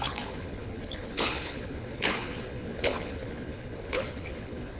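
Hands slapping a large water-filled latex balloon in shallow water: five sharp wet smacks about one a second.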